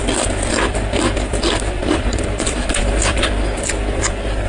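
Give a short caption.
Close-up eating sounds: crisp kerupuk crackers crunching as they are bitten and chewed, in several bouts of sharp crunches, with wet chewing between. A metal spoon scrapes now and then against a stone mortar bowl.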